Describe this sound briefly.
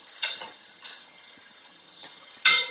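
A cooking utensil clinking and knocking against a pot on the stove: a handful of sharp clinks that ring briefly.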